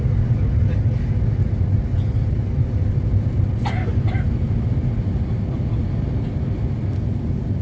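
Jet airliner cabin noise in flight: the engines and rushing air make a steady, deep, even roar, with a faint steady hum above it. A couple of faint, brief sounds rise above the roar about four seconds in.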